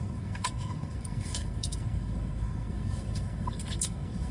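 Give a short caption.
Knife and fork clinking and scraping against a dish while steak is cut, a few sharp metallic clicks.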